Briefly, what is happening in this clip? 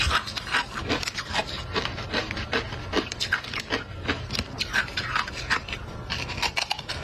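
Hard clear ice being chewed and crunched in the mouth: a dense, continuous crackle of small cracks and crunches with no pauses.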